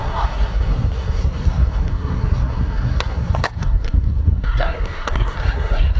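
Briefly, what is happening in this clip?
A loud, unsteady low rumble of wind and passing road traffic.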